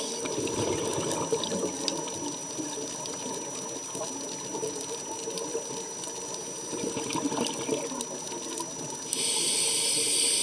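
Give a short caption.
A scuba diver breathing through a regulator, heard underwater: a hissing draw of air on each inhale, and a rumble of bubbles on each exhale, in a slow cycle of about three breaths.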